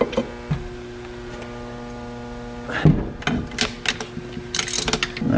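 Ratchet and crow-foot wrench clicking and clinking against metal as the exhaust manifold nuts are tightened on the engine, with a sharp knock about three seconds in and a brief burst of rapid clicking near the end. A steady hum runs underneath.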